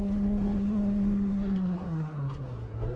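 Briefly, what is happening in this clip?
Niva 4x4 engine heard from inside the cabin, held at high revs while the car struggles through deep muddy water.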